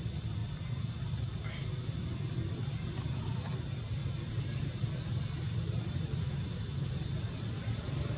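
Steady outdoor background: a constant high-pitched insect drone over a low rumble, with no distinct event.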